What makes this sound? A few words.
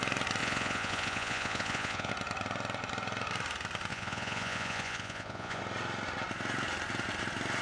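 lawn mower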